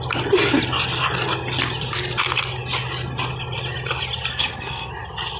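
Pit bull dog gripping and pulling on a leather leash in a tug-of-war, with scattered small scuffs and clicks and a short pitched yelp-like sound about half a second in.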